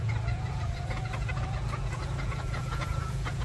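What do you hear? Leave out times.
Chickens clucking and giving drawn-out, wavering calls again and again over a steady low rumble.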